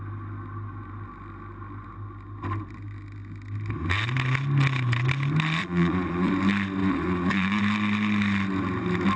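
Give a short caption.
Racing car engine revving hard.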